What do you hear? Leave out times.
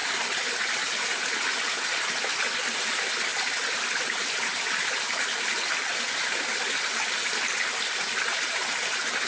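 Steady rush of running water, with a thin, high, unbroken-sounding whine above it that drops out briefly a few times.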